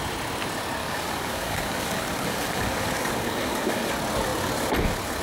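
Steady background hiss, then one sharp, loud thump about four and a half seconds in: the BMW X5's door being shut.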